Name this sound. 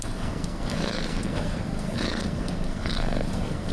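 cat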